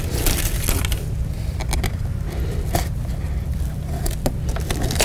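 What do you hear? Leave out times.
Adhesive backing being peeled off white hook-and-loop (Velcro) strips, with the plastic release liner crinkling and hands rubbing the strips down.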